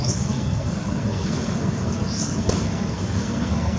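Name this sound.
bird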